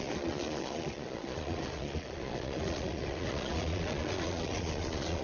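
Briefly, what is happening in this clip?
Freight train rolling past close by.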